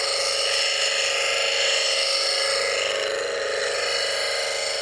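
Bench grinder running with a steady hum while a turning gouge is held against its CBN wheel and swung across it, grinding a fingernail profile with an even hiss.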